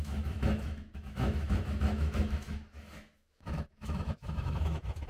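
Keyhole saw cutting through a drywall ceiling in repeated back-and-forth strokes, with a short pause about three and a half seconds in.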